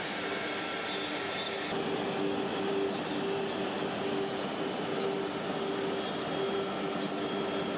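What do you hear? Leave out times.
CNC router's HSD spindle running and carving a relief into MDF: a steady spindle whine with a constant tone over the noise of the cutting.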